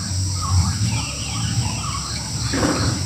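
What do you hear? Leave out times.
Crickets trilling steadily and small birds chirping, over a low rumble that comes and goes as a stone roller is pushed back and forth on a flat grinding stone (miris gala).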